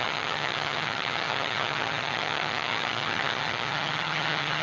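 Shallow creek water rushing steadily over rocks. A low steady hum joins about three and a half seconds in.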